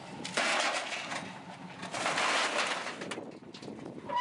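A steel water heater tank being shoved across a pickup truck's metal bed, scraping twice. Near the end comes a brief squeal and a bang as the tailgate is swung shut.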